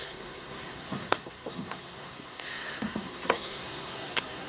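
Butcher's twine being pulled tight and knotted round a rolled lamb shoulder on a wooden block, then cut with a knife: scattered light ticks, taps and squishes of hands, string and meat. A faint steady hum runs underneath.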